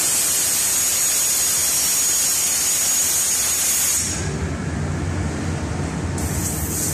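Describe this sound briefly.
CNC plasma cutting torch cutting steel plate.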